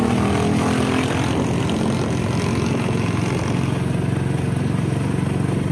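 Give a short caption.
A motor vehicle's engine running steadily, with a low hum that wavers slightly in pitch.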